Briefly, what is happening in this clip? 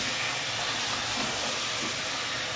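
Chicken and masala frying in an open aluminium pressure cooker over a gas flame, sizzling steadily as it is stirred with a wooden spoon.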